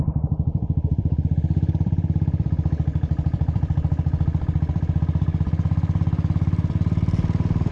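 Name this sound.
motorcycle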